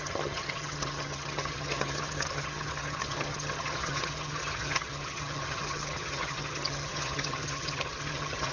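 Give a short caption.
Chicken breast sizzling steadily in a frying pan with the pasta water it was deglazed with.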